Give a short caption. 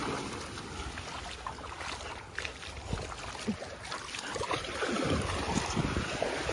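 Wind buffeting the microphone over small waves washing on the shore, with the splashing of a golden retriever puppy wading through the shallows.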